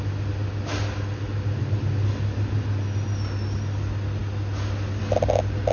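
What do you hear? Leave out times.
Steady low mechanical hum.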